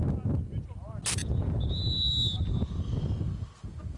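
Referee's whistle, one short high blast about two seconds in, after a single sharp knock about a second in, over a steady low rumble and a few shouts.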